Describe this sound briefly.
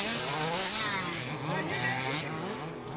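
Several radio-controlled off-road race cars running at once, their small motors whining in high pitches that rise and fall as they speed up and slow down.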